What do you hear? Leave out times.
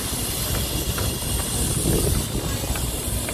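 A steady high hiss that starts and stops abruptly, over a low steady rumble.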